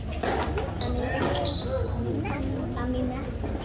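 A tennis serve: a sharp racket-on-ball hit about half a second in, then a second, softer ball impact about a second later. People are talking in the background.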